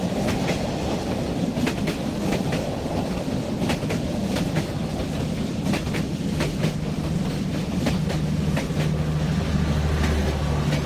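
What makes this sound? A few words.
passenger train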